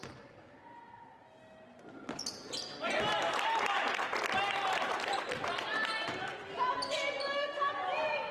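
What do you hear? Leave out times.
Basketball bouncing on a hardwood gym floor during play, with many short strikes.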